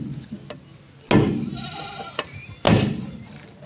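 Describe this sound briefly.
Sledgehammer striking a steel tool held in the front wheel hub of a John Deere tractor.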